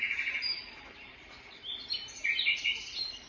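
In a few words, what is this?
puppy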